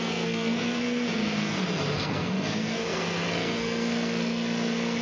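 GMC pickup truck engine running hard at high revs while pulling a weight-transfer sled. The revs sag about one and a half seconds in and climb back up. A faint high whistle rises and falls with the engine.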